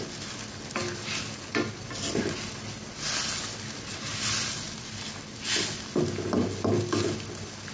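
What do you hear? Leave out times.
Wooden spatula stirring and scraping through a bubbling seafood curry in a non-stick wok, with hissing swells as the liquid is turned over.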